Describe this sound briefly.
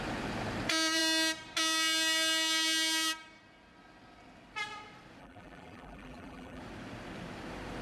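Vehicle horns sounding in steady single-pitched blasts.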